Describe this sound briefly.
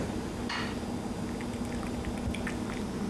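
A cat lapping milky liquid from a bowl.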